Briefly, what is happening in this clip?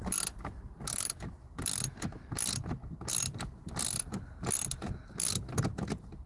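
Hand ratchet with a T10 Torx bit clicking in short bursts as it is swung back and forth, undoing a glove box screw.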